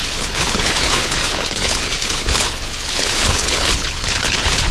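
Dense bamboo grass (sasa) rustling and crackling as a person pushes through the thicket, leaves and dry stems brushing and snapping with many small crackles throughout, with low thuds of footsteps underneath.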